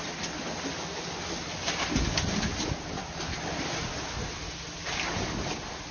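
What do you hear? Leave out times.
Wind and sea noise on the open deck of a fishing boat, with a steady low engine hum under it and a few knocks from handling on deck.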